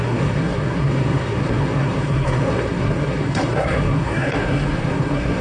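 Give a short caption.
A steady low hum.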